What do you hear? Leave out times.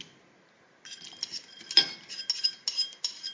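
Kitchen handling sounds from cooking prep.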